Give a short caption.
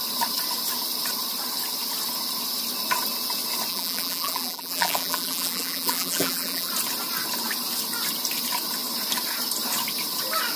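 Kitchen tap running steadily into a plastic bowl in a stainless steel sink.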